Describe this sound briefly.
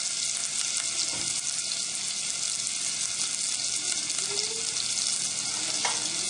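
Hot oil sizzling in a stainless steel saucepan as mustard seeds, cumin, ginger and garlic fry for a sambar tempering (tadka), stirred with a metal ladle.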